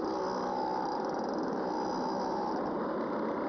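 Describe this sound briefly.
Loud, steady truck engine and road noise from a phone video of traffic at night.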